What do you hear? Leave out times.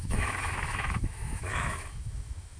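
Borzoi carrying a stick in its mouth right at the microphone: irregular breathing and mouthing sounds, over low rumbling and knocking from the stick jostling the camera.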